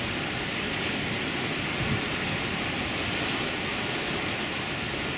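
Sea surf breaking over rocks, a steady rushing wash with no single crash standing out.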